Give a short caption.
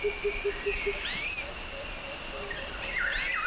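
Birds calling.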